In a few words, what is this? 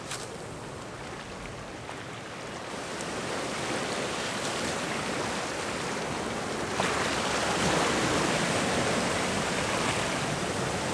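ocean waves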